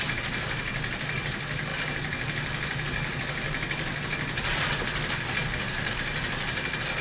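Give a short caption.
Hay elevator running steadily while bales go up into the hay mow.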